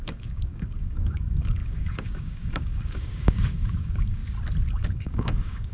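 Wind buffeting the microphone as a steady low rumble, with scattered light clicks and rustles; the sharpest click comes about three and a half seconds in.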